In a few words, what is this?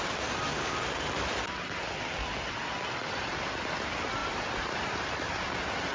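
rain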